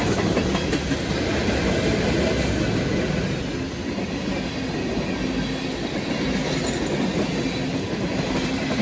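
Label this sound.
freight train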